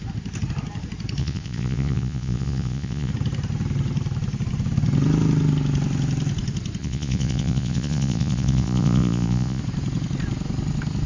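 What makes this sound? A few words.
motorcycle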